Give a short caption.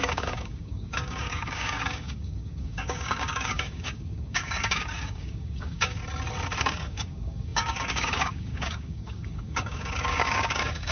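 Repeated scraping strokes of a push broom and a metal rake dragged through shallow water on wet concrete, clearing debris from a clogged curb drain inlet.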